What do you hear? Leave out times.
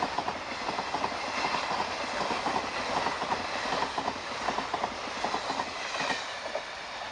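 Express train coaches rushing past at speed, their wheels clattering over the rail joints in a fast, regular clickety-clack.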